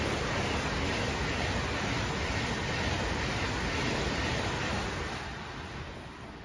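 Sapsan (Siemens Velaro RUS) high-speed electric train rushing past at speed: a loud, steady rush of wheels and air that fades from about four and a half seconds in as the last cars go by.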